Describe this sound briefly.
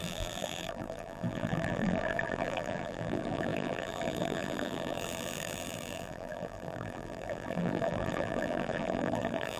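A scuba diver breathing through a regulator.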